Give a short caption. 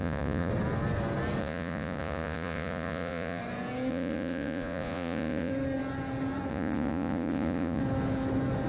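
Vintage racing snowmobile's two-stroke engine running hard at speed.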